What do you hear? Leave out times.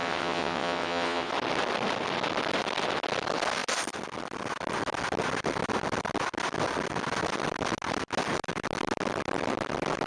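Wind rushing over a microphone mounted on the outside of a moving car, mixed with tyre and road noise.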